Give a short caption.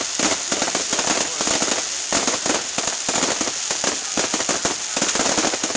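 Fireworks display: gold crackle-effect shells bursting overhead in a dense, continuous crackle of many rapid pops.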